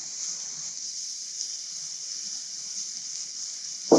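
Chicken and vegetables sizzling steadily in oil in a stainless skillet, a little fresh oil having just gone in. One brief thud about three and a half seconds in.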